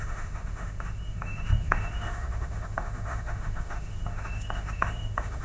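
White soft pastel stick scratching and rubbing across paper in short strokes, with a few sharp clicks as the stick meets the paper, over a steady low hum.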